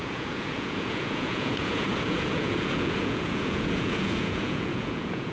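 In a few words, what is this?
ocean waves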